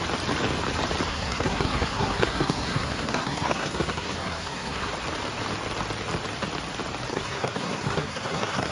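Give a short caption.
Steady rain, a dense hiss made up of countless close drop ticks.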